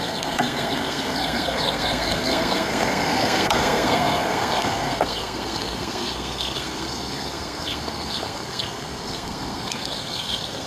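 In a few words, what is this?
birds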